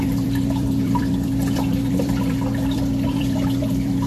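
Water trickling and dripping in a running saltwater aquarium, with scattered faint splashes over a steady low hum.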